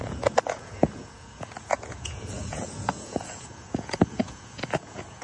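Scattered sharp clicks and knocks at uneven intervals over a low outdoor rumble, with a brief high hiss between about two and three and a half seconds in.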